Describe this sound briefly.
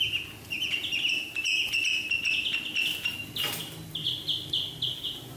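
Ducklings peeping.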